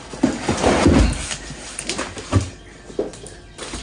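Cardboard shipping box being handled: flaps rustling and scraping, with a few dull thumps, the loudest about a second in, as a heavy boxed brake disc is worked out of it.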